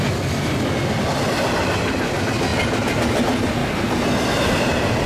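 Union Pacific double-stack container freight train rolling past, a steady rumble of its cars on the rails.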